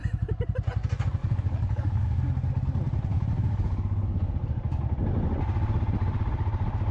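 Motorcycle engine running steadily at low revs, its firing pulses heard as a fast, even throb.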